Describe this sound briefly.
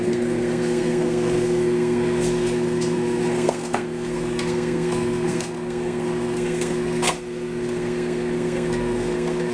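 Beagles chewing and tearing at an empty cardboard food box, with irregular crunching and crackling of the cardboard, over a steady low hum.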